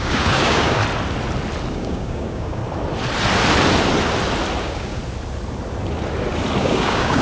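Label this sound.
ocean waves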